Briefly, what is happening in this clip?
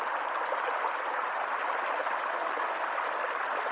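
Small stream rushing over stones in a little cascade: a steady, unbroken babble of running water.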